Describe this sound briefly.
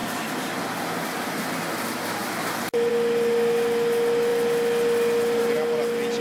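Olive oil mill machinery running: a steady electric-motor hum with a whine.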